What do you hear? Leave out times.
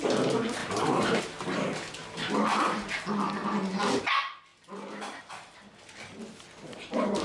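Dogs barking and yipping over and over as they play together.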